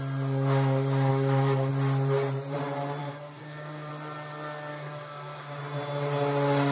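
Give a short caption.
Ridgid random orbital sander running against the painted steel decklid of a vintage VW Beetle, a steady motor hum with the scratch of the pad on the paint.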